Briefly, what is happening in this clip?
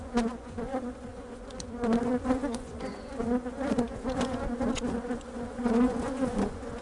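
Agitated honeybees buzzing close to the microphone: a dense, wavering drone that swells and fades as bees fly past, over scattered light clicks and knocks from the hive being worked. The colony is upset at being disturbed.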